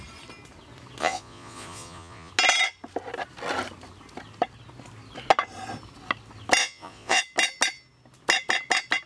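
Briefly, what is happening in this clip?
Wooden pestle pounding chopped lemongrass and chili in a wooden mortar.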